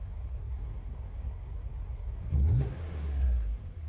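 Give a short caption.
2005 BMW E46 M3's 3.2-litre S54 straight-six on its stock exhaust, idling and free-revved.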